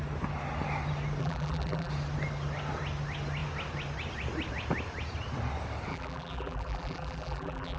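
Steady rushing of a river, with a low steady hum that stops about four seconds in. About two and a half seconds in, a bird gives a quick trill of about a dozen short rising chirps.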